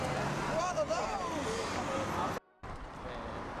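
City street traffic noise with a steady engine hum in the first second and a half and voices talking nearby. The sound drops out briefly about two and a half seconds in, then the traffic noise goes on a little quieter.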